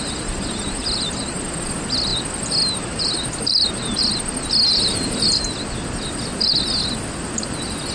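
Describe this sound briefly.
River water rushing steadily over a shallow rapid.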